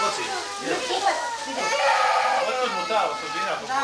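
Several children talking over one another, a busy babble of young voices.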